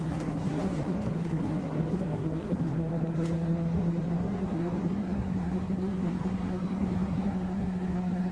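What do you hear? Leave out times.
Airbus A319 jet engines running while taxiing, heard from inside the cabin near the front.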